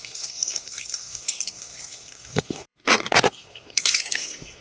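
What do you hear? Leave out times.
Water dripping and trickling off a collapsible net fish-and-crab trap just lifted out of a stream.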